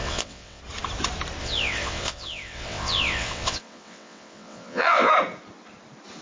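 Small white dog giving two quick barks, one right after the other.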